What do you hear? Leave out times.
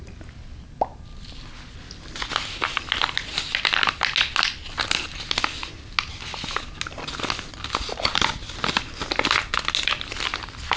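Close-miked crinkling and tearing of product packaging: a few scattered soft clicks.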